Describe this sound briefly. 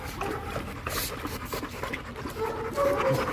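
A large Labrador–Maremmano cross dog panting in quick, repeated breaths with a slight whining tone in them.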